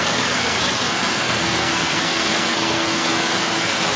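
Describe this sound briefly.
Water rushing and splashing over rocks in a landscaped stream, a steady even rush.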